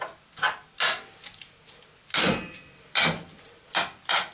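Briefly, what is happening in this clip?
Metal spoon knocking and scraping against a non-stick frying pan while raw chicken pieces are pushed around in it.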